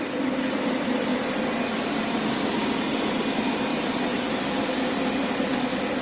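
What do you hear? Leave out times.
Spiral vacuum-cleaner hose extrusion line running.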